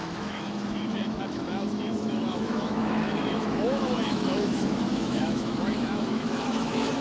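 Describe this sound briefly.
A pack of SST modified race cars running at speed around the oval, their engines a steady massed drone.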